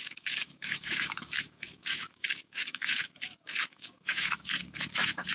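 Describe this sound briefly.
A hand mixing and squeezing raw mutton with sliced onions, garlic and spice paste in a stainless-steel bowl. Quick, irregular wet squelches and crunches.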